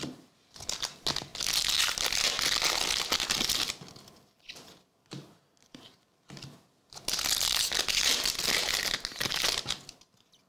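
Foil wrappers of 2023 Select AFL Legacy trading card packs tearing and crinkling as they are ripped open, in two stretches of a couple of seconds each.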